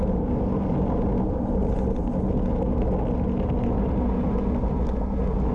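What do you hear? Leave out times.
Gravel bike on MAXXIS Rambler 700x40C tubeless tyres running fast downhill on a rough gravel road: a loud, steady rumble of tyres on gravel, with small rattles from the bike and wind noise on the action camera's microphone.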